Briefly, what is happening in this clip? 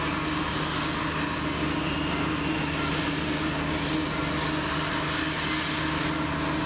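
Boeing 737-800's CFM56 turbofan engines heard from afar as the jet lands and rolls out on the runway: a steady rushing jet noise with a low steady hum underneath.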